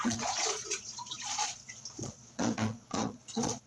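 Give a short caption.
Dishes being washed by hand in a basin of water: irregular splashing and sloshing, with sharp clinks of dishes now and then.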